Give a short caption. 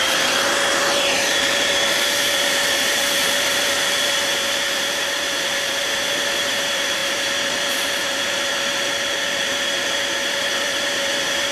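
Premium Foil Pro electric balloon inflator, a cool-air blower with a foil adapter, running as it fills a foil balloon.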